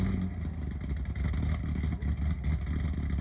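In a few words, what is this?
car engine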